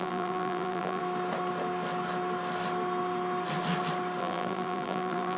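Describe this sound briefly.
Steady electric hum of a Juki industrial sewing machine's motor running, with fabric rustling and small clicks as the cloth is handled.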